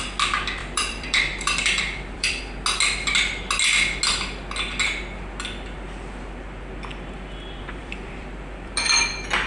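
Metal spoon clinking against a cut-glass bowl while curd is worked in it: quick, irregular clinks for about five seconds, a pause, then a few more clinks near the end.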